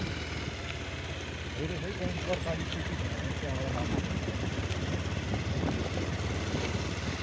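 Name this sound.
motorcycle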